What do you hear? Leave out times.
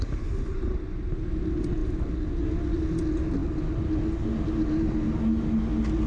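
Motorcycle riding along, its engine running under heavy wind rush on the microphone.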